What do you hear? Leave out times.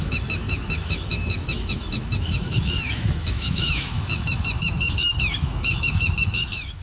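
Red-wattled lapwing calling: several rapid series of sharp, repeated, high notes, with a low rumble underneath.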